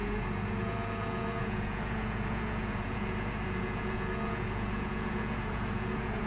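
McCormick G135 Max tractor's diesel engine running steadily at an even pitch as the tractor drives.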